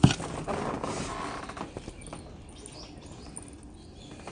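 A sharp knock just after the start, then rustling and scratching as a cat bats and tugs at a tinsel pompom toy on a wand against wood and cardboard, fading to fainter scratches and small high squeaks.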